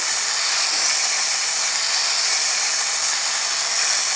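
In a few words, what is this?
diamond hone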